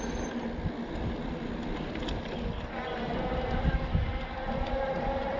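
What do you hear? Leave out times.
Riding noise from a camera on a moving bicycle: wind buffeting the microphone in irregular low thumps over a steady droning road hum.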